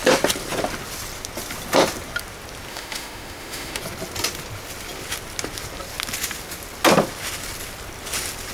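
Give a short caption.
Bamboo poles being handled.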